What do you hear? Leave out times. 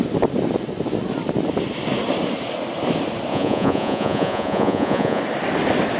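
Surf breaking and washing up a sandy beach in slow, repeated surges, with wind buffeting the microphone.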